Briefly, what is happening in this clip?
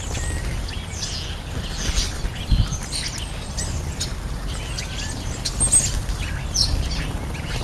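European starlings calling while they feed.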